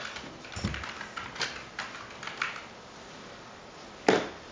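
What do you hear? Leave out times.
Two people typing on computer keyboards: irregular runs of keystrokes with a few louder clatters among them.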